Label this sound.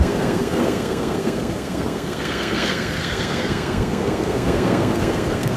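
thunderstorm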